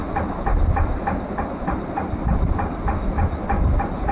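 Steady, evenly spaced ticking, about four to five ticks a second, with a low thump about two and a half seconds in.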